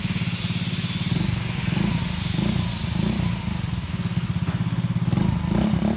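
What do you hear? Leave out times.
Kuba Blueberry scooter engine running through an Akrapovic slip-on muffler that has no silencer insert fitted.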